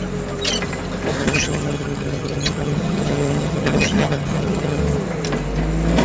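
Heavy wheel loader's engine running and revving up twice as it works its arms, with a hydraulic whine that rises and falls and a few sharp metal clanks.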